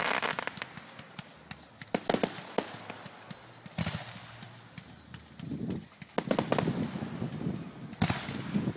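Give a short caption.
Fireworks display.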